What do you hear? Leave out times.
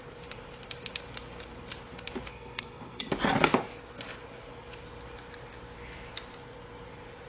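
Small metal and plastic clicks and taps of M3 screws and an Allen wrench being worked into a quadcopter's motor mounts by hand.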